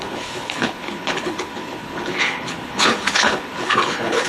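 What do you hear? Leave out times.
Cardboard box being handled and its top flaps pulled open: scattered scrapes, rustles and taps of cardboard.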